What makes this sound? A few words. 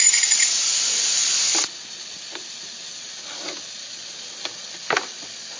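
compressed air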